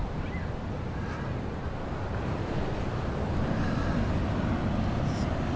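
Ocean surf washing on a sandy beach, a steady wash of breaking waves that swells a little about halfway through, with wind on the microphone.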